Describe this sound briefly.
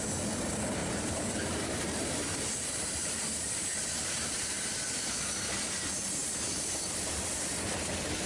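Cars of a BNSF mixed freight train rolling past at a steady pace: steel wheels running on the rails and the cars rattling as they go by.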